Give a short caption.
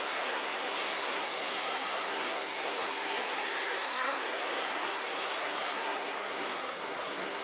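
Intermodal freight train of pocket wagons carrying lorry trailers rolling past: a steady loud rush of wheel and rail noise.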